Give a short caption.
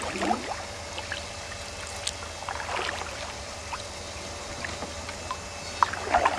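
Canoe paddle strokes in calm water.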